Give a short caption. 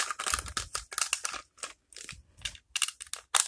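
Hard plastic clicks, taps and scrapes of an action camera being fitted into its clear waterproof housing and the case being handled.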